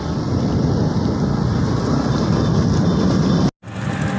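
Steady road and wind rumble of riding in an open vehicle through traffic, with a momentary dropout near the end.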